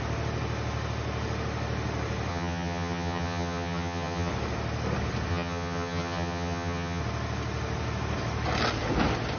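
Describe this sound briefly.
Portable car baler's engine-driven hydraulic power unit running steadily.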